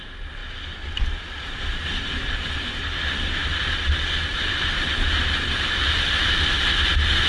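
Wind buffeting a mountain biker's helmet or chest camera microphone, with the steady hiss of tyres rolling over a loose, stony trail on a fast descent. The sound grows louder as speed builds, with low thumps from bumps in the trail.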